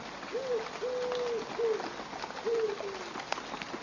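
Rain falling on mud, a steady hiss with scattered sharp drips. Over it, an animal gives a series of short low calls in the first three seconds, each rising quickly then sliding down.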